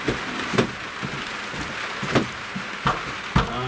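Rain pattering steadily on the roof, with a handful of sharp knocks and clatters as an orange fiberglass stepladder is carried in and set up, the loudest near the end.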